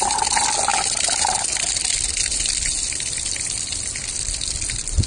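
Water gushing in a steady rush out of an upside-down plastic drinking bottle that has been swirled to set up a vortex, the stream splashing onto grass.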